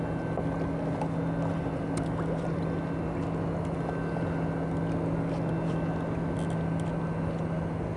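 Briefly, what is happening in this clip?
Steady hum of a motor running aboard a bass boat, holding one even low pitch.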